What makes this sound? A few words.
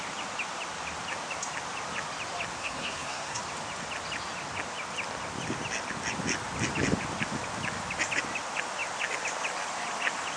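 mallard duck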